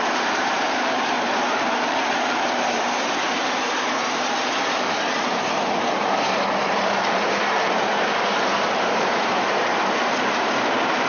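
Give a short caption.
A field of dirt-track race cars running around the oval, their engines blending into one steady, loud drone with no single car standing out.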